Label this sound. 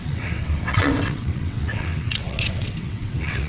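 bolts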